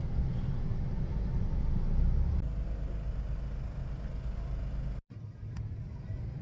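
Low, steady rumble of a moving car heard from inside the cabin. It cuts off abruptly about five seconds in, and quieter vehicle noise with a few faint clicks follows.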